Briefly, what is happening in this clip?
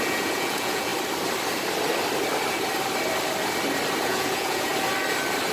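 Barberan PL 32 profile wrapping machine running steadily as a wooden profile feeds through its rollers: an even mechanical hum with faint whining tones.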